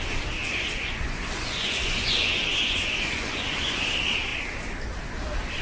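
Nature ambience of birds chirping in a continuous wavering wash, over a low steady rumble.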